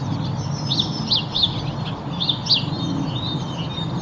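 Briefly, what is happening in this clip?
Birds chirping.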